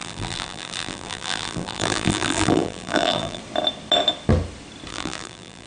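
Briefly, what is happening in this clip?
Stiff cardboard model parts being handled, flexed and pressed together with masking tape: irregular light rustles, creaks and clicks.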